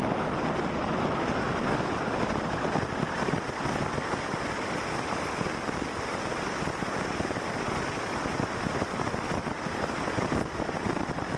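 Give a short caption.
Steady rushing wind buffeting the microphone of a camera riding on a moving vehicle, blended with the vehicle's own running noise.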